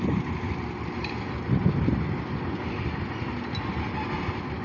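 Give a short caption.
Heavy tractor-trailer's diesel engine running at low speed as the rig reverses.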